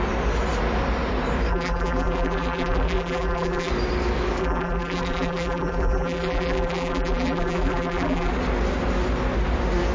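Steady low rumble with a constant hum from the machinery of the 400-metre container ship HMM Algeciras as it passes close by.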